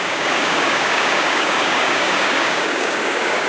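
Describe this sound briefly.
Mountain trout stream rushing over rocks and riffles, a steady hiss of moving water whose tone shifts slightly a few times.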